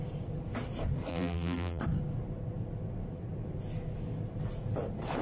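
Household knocks and bumps with rustling between them, from someone rummaging for a different paintbrush: a sharp knock right at the start, two more over the next two seconds, then quieter.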